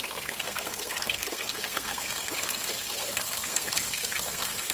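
Outdoor shower running, a steady hiss of water pouring down onto a person washing under it.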